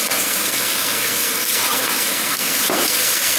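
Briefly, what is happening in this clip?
Kitchen tap running steadily into a sink, with scattered clinks and clanks of pots, dishes and utensils.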